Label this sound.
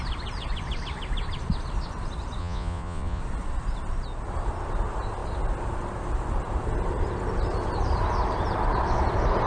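outdoor ambience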